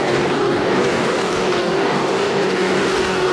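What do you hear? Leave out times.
A pack of stock cars running hard together, many engines overlapping into one dense, loud drone with pitches bending as cars accelerate.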